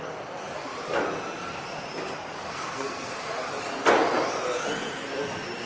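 Radio-controlled model cars running on a hall track, their motors whining in tones that glide up and down, with a sharp knock about a second in and a louder bang about four seconds in.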